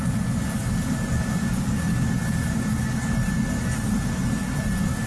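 Steady low mechanical hum with a thin, faint high whine held over it.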